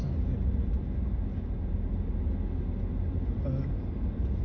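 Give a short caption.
Vehicle driving on a dirt road, heard from inside the cabin: a steady low rumble of engine and tyres, with scattered light clicks and rattles.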